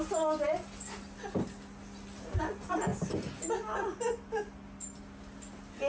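Elderly women's voices: short high-pitched exclamations at the start and unclear talk in the middle. A few light knocks sound between them, over a steady low hum.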